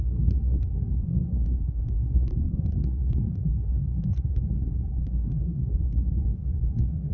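Steady low rumble of a helicopter in flight, heard from on board: engine and rotor drone with no rise or fall, and a few faint scattered clicks.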